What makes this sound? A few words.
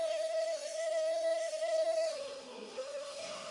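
balloon pump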